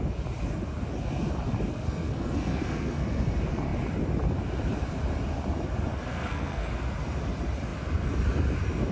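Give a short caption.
Aircraft engines running: a steady deep rushing noise with a faint higher whine, as a plane moves at the airport.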